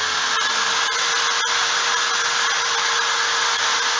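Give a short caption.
Corded electric drill fitted with a centre drill and clamped in a lathe-mounted drill holder, running steadily at free speed with an even motor hum, with a few faint ticks.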